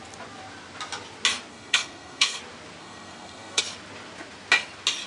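Spoons clinking and scraping against plates of rice while eating: about eight sharp, light clinks at uneven intervals, most of them in the second half.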